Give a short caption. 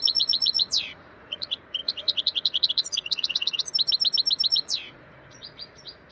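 European goldfinch singing.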